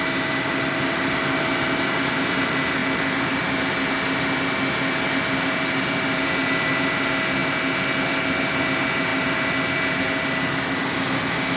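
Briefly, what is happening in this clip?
A loud engine running steadily, with a constant high whine over a lower hum.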